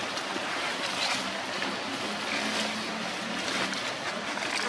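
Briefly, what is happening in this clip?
Steady outdoor background noise.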